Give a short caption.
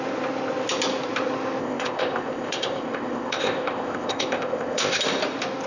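Miller-Matic MIG welder laying a bead on half-inch steel plate in high range: a steady crackling, sizzling arc with sharp pops over a steady hum.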